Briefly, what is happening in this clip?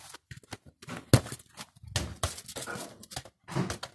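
Irregular taps, scuffs and knocks as a small dog chases and nudges a ball around a stone-paved patio.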